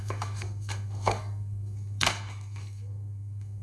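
Tarot cards being shuffled and handled: a run of quick papery clicks, with two louder card slaps about one and two seconds in, over a steady low hum.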